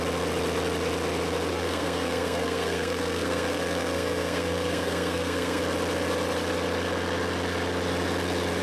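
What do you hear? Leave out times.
DAF XF 480 truck's six-cylinder diesel on an open, unsilenced exhaust, idling.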